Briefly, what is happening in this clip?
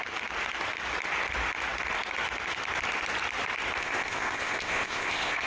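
The last chord of a grand piano dies away.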